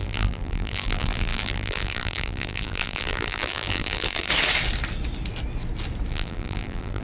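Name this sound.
card pack wrapper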